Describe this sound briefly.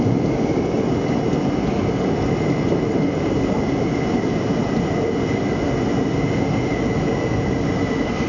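New York City subway train running through a tunnel, heard from inside the car: a loud, steady rumble and rush of wheels on rail and air.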